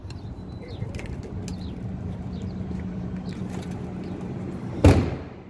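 Glass shop entrance door being opened and walked through over a steady low hum with faint clicks, then a single loud thud about five seconds in as the door shuts.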